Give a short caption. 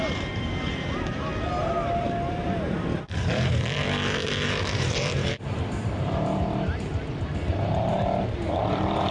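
Off-road race truck engines revving in repeated bursts, pitch rising and falling, over crowd noise. The sound breaks off sharply a few times where clips are joined.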